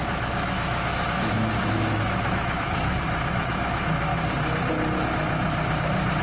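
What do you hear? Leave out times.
The four-cylinder turbo diesel engine of a 2002 Case 40XT skid steer running steadily near idle.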